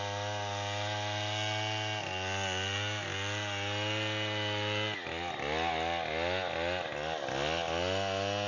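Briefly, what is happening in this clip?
A large two-stroke gas chainsaw cutting into a thick tree trunk.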